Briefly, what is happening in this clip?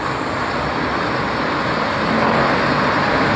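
First-generation diesel multiple unit's underfloor diesel engines working hard as the unit pulls away, getting steadily louder as it comes closer.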